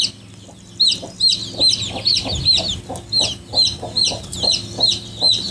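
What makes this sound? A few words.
chicken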